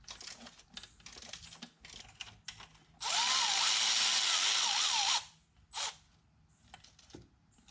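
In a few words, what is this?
power tool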